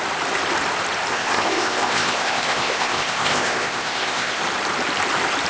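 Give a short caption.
Stream water running steadily, a constant rushing wash.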